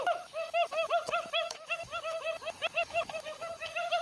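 A high-pitched voice whooping over and over in quick short hoots, about four or five a second, each note rising and falling. A sharp click sounds partway through.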